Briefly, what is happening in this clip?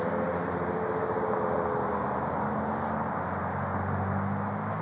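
Vehicle engines running amid steady street traffic noise.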